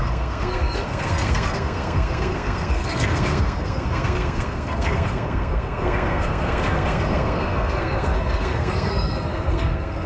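Steady low rumble of a running carousel, heard from on board the moving ride.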